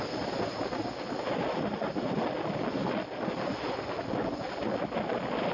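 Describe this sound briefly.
Wind buffeting the microphone of a camera carried on a moving bicycle: a loud, unsteady rush of noise with no pitch.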